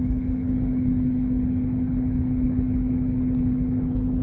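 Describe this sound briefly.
Airliner cabin noise from a window seat over the wing on final approach to landing: steady jet engine drone and airflow rumble with a strong constant low hum.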